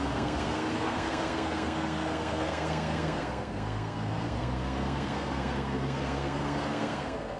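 Engine of an underground LHD loader running under load as it works by radio remote control. Its engine speed steps up and down several times, and the sound fades a little near the end as the machine moves away.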